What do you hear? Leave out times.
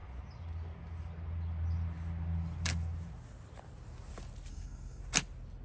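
A steel shovel digging into wet garden soil.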